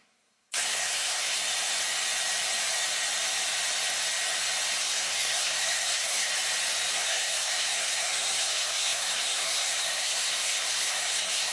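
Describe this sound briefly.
Handheld hair dryer running steadily.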